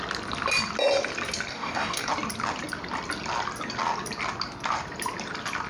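Blended watermelon juice being strained: poured into a steel mesh strainer, then a spoon scraping and pressing the pulp against the mesh while juice trickles into the bowl below, in many small irregular scrapes.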